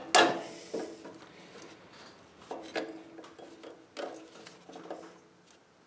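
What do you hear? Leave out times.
Steel cotter pin being worked out of the auger pin on a Honda HSS1332 snowblower with a hand tool: scattered metal scrapes and clicks.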